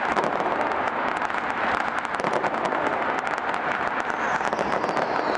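Fireworks display: a dense, continuous crackling of many small bursts. About two-thirds of the way through, several high whistles join in, each falling in pitch.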